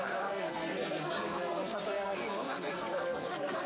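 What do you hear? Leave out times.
Crowd of spectators chattering: many voices talking over one another at a steady, fairly loud level.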